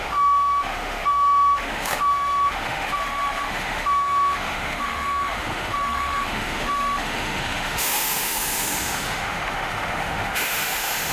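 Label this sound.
backup alarm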